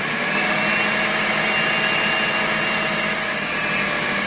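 Countertop blender motor running steadily on its dough setting, mixing pie crust dough with a steady high motor whine.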